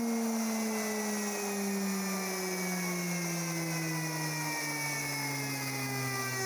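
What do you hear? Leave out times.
Washing machine universal motor with carbon brushes running unloaded straight off the mains, spinning very fast: a loud whine over brush hiss that starts suddenly and slowly drops in pitch.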